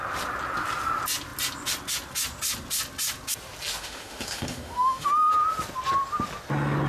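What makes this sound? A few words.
spray bottle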